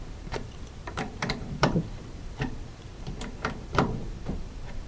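About a dozen light, irregularly spaced metallic clicks as the nut on an Atlas lathe's change-gear stud is tightened down, with the gear mesh set by a business-card spacer.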